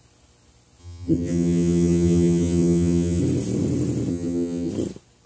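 Young bobcat growling over its food: one low, steady growl of about four seconds that starts abruptly about a second in and cuts off suddenly.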